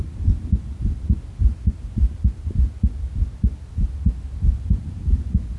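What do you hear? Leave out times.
Human heartbeat picked up through the body: fast, low thumps in an uneven rhythm, an irregular heartbeat.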